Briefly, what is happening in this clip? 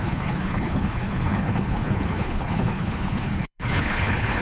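Passenger train coach running at speed on the rails, heard from inside at an open window.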